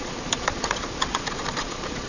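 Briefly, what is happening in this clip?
Typing on a computer keyboard.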